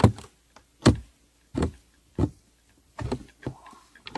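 Hyundai i30's plastic cabin air filter cover knocking and clicking against the filter housing as it is fitted back into place: about six short, separate taps at uneven spacing.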